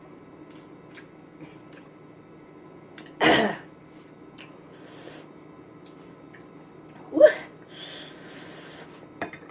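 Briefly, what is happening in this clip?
A person eating thick Korean spicy instant noodles: quiet chewing, broken by a few short, sudden louder sounds.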